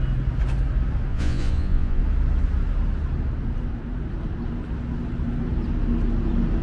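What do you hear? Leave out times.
Road traffic on a city street: a steady noise of vehicle engines running and passing.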